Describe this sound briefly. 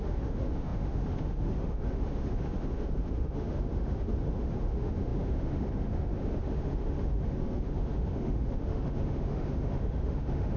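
Outboard motor of an aluminium fishing boat running steadily at speed as the boat planes across the water, a constant engine drone with water and wind rush.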